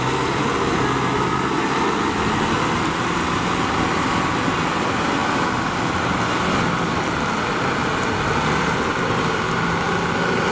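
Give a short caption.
Kubota M6040SU tractor's diesel engine running steadily under load while it drives a rotary tiller through deep, wet mud.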